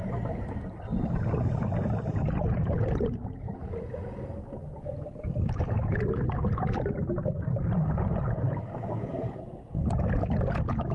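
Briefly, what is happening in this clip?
Scuba diver breathing through a regulator underwater.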